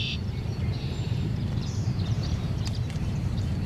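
Outdoor ambience: a steady low rumble with faint, scattered bird chirps, and a short buzzy call right at the start.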